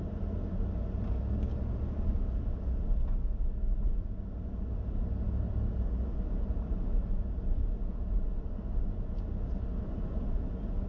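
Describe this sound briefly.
Car being driven.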